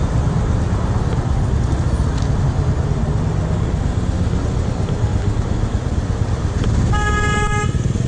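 Steady low rumble of road traffic while moving through a city, with one vehicle horn honk about seven seconds in, lasting under a second.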